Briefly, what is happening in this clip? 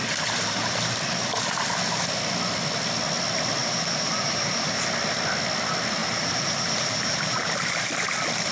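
A hooked bass splashing at the surface of a pond as it is reeled in.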